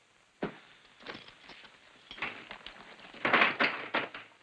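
A saddle and its gear being picked up and hefted onto a wooden rail: a sharp knock about half a second in, scattered knocks and rustling, then a louder clatter of thuds about three and a half seconds in.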